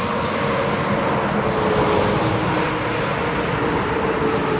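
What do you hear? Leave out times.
A car passes close by.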